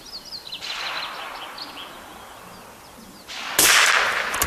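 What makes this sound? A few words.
rifle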